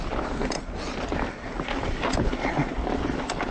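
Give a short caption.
Orbea Wild FS mountain bike rolling over a loose, rocky trail: tyres crunching on stones, with frequent knocks and rattles from the bike and a constant low wind rumble on the on-bike camera's microphone.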